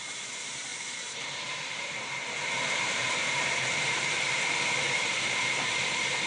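Large vertical band saw ripping a thick timber as it is pushed through the blade by hand: a steady high whine over the noise of the cut, getting louder about two and a half seconds in.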